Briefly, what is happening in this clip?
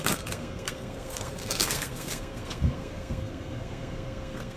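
Trading card and plastic card holders being handled.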